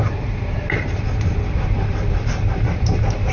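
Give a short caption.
Straight razor blade being stroked across a fine 5000-grit whetstone: faint, repeated scraping strokes of steel on stone.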